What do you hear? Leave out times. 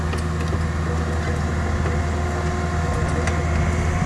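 Caterpillar 305.5E2 mini excavator's diesel engine running steadily under digging load.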